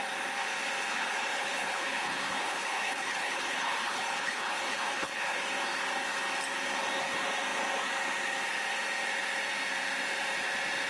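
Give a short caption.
Vertical milling machine running steadily, an end mill under flood coolant cutting a hex flat on a bolt head held in a collet block: a steady whine with cutting noise.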